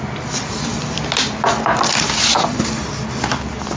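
Small items clinking and knocking as a hand rummages in a cardboard box of cosmetics, with a cluster of sharp clicks about one to two seconds in.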